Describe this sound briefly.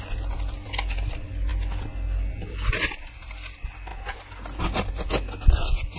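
Plastic cling film crinkling and rustling as minced turkey is rolled up in it into a sausage.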